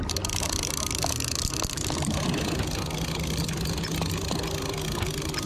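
A large conventional saltwater reel being cranked by hand to retrieve line, heard with a steady low rumble throughout.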